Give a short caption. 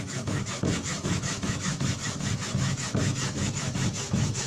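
Fresh coconut being grated by hand on a flat metal grater: rapid, continuous back-and-forth scraping strokes.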